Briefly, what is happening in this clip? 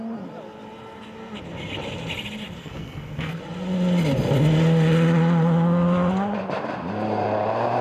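Rally cars at full throttle on a gravel stage, engines revving hard and climbing in pitch, dropping back at each gear change as they pass, with gravel and stones scraping and spraying under the tyres. Several passes follow one another.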